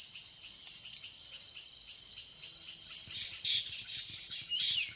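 Steady, high-pitched drone of insects in the forest canopy, with a few short gliding chirps from a bird near the end.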